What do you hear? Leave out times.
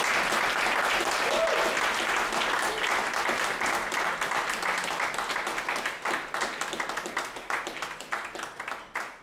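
Audience applauding.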